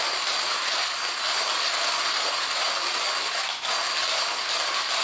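Timemore Chestnut Slim hand grinder grinding coffee as its crank is turned steadily: a continuous crunching rattle of the stainless steel burrs.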